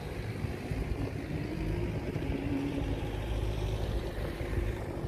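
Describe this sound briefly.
Steady low rumble of road traffic.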